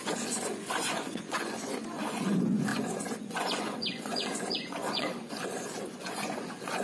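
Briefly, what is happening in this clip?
Cow being milked by hand into a steel pail.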